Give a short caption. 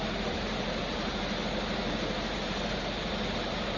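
Steady rushing of muddy floodwater pouring through a street.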